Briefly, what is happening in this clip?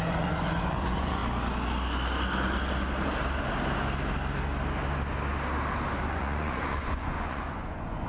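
Road traffic passing close by: car, van and truck engines running and changing pitch, over a steady rush of tyre and road noise.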